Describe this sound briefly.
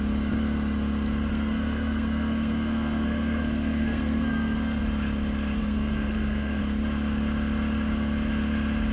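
Snorkelled ATV engine running steadily while riding a dirt trail, a constant pitched drone.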